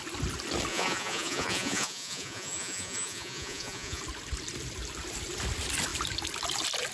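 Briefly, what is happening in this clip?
Shallow stream trickling and running over stones, steadily.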